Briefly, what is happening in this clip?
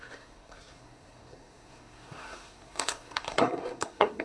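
Light scraping and tapping of a measuring spoon against a bowl.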